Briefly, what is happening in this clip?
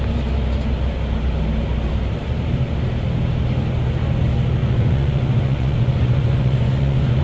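Bus engine and road noise heard from inside the moving bus, running steadily.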